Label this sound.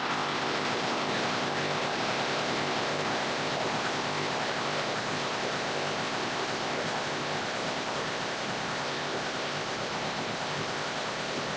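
stream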